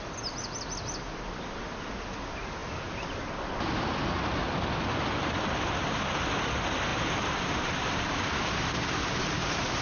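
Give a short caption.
Rushing water of a mountain river and waterfalls, a steady noisy rush.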